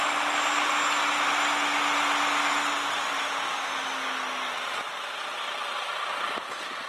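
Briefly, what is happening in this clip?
Crane lorry's diesel engine running steadily while it drives its truck-mounted hydraulic crane.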